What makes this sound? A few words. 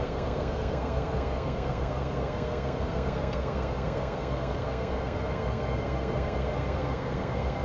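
turboprop engine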